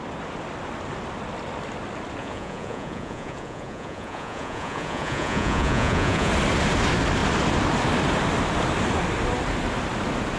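Sea surf washing against the rocks of a jetty, with a larger wave surging in about halfway through and staying louder for a few seconds before easing.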